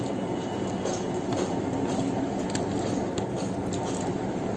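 A person eating rice by hand: faint squishy and clicking sounds of fingers and chewing, scattered over a steady background noise.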